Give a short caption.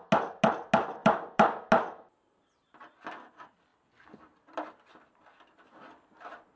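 Claw hammer driving roofing nails with bottle-cap washers through a corrugated metal sheet into a bamboo frame.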